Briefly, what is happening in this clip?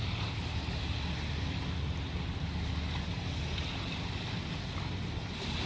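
Steady low rumble of a car driving: engine and road noise heard inside the cabin, with a faint steady hum over it.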